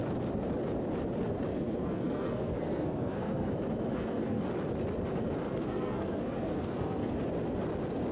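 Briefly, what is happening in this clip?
2007 Triumph Sprint ST 1050's three-cylinder engine running steadily on the move, under a constant rush of wind noise.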